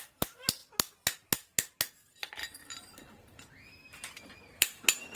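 Hand hammer striking a steel chisel blank on a steel post anvil, sharp ringing blows at about four a second for two seconds. After a pause with only light taps, a short run of four blows comes near the end.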